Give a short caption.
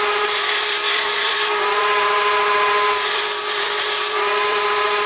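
Belt grinder running, its abrasive belt grinding the bevel of a 5160 steel knife blade held in a bevel jig: a steady motor hum under a grinding hiss, starting abruptly.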